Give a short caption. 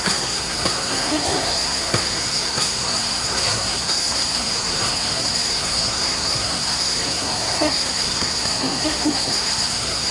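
Steady high-pitched insect chorus, cricket- or cicada-like.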